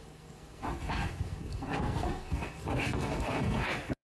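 A dog playing, a string of irregular short noises and scuffling that starts about a second in.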